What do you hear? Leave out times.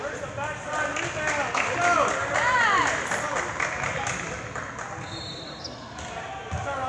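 Basketball bouncing on a hardwood gym floor in play, a run of short repeated thuds, with spectators' voices echoing in the large gym.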